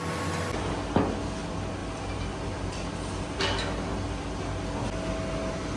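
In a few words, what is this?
machinery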